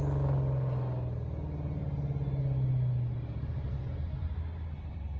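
Ford Mustang's engine and exhaust rumbling steadily, heard from inside the cabin while cruising. The rumble drops in level about three and a half seconds in.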